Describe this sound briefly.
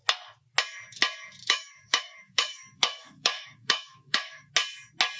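Hammer striking steel with a metallic ring: a few blows, a short pause.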